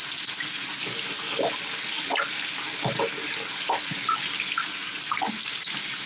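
Bathroom sink tap running, with short, irregular splashes as water is cupped and splashed onto the face to rinse off facial cleanser.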